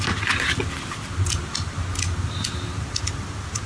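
Paper sticker-pad pages being handled and flipped: a string of soft, irregular ticks and crinkles, about a dozen in all.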